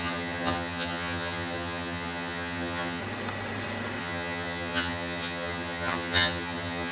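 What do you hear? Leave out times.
A plastic spatula stirring a wet pork mince sauce in a non-stick frying pan, with several short clicks and taps of the spatula against the pan, over a steady low hum.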